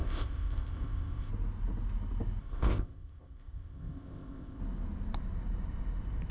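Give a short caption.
GMC Savana box truck's engine idling steadily, with scattered clicks and knocks around the cab.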